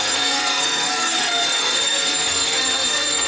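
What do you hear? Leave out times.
Small rotary tool running steadily with a diamond drill bit, drilling through a piece of sea glass.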